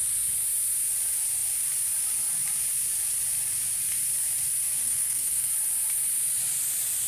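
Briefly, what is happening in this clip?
Pork cuts (jowl, neck-shoulder and skirt meat) frying on a hot tabletop griddle over a gas burner, with a loud, steady sizzle of rendering fat.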